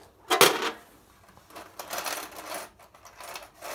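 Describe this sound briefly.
Coins clattering and jingling against metal as they are handled in the coin box of an old mechanical slot machine, in several separate bursts.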